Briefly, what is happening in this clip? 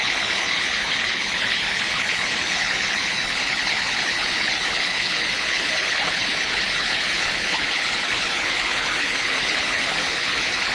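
Band sawmill running steadily, its blade cutting lengthwise through a teak log with a constant high whine over the hiss of the cut.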